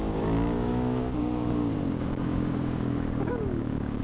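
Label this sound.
motorcycle engine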